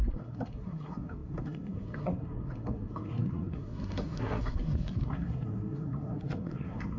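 Steady low hum on a bass boat, with scattered light taps, clicks and small water splashes as a small fish is reeled in and handled at the boat.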